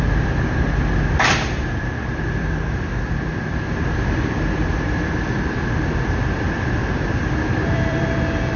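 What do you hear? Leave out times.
An SMRT North-South Line metro train pulls out of an underground station, its traction motors whining steadily rising in pitch as it accelerates away over a low rumble.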